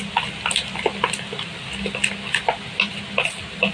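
A metal spoon stirring a thick yogurt-and-spice marinade in a plastic bowl: irregular wet squelches and clicks, several a second, stopping just before the end.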